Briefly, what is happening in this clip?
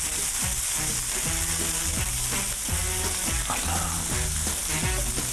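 Food frying in hot oil in a pan.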